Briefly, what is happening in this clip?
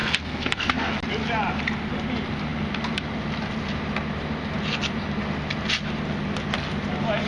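Hockey sticks clacking on a concrete court and slapping a street hockey ball in repeated sharp taps, over a steady low hum.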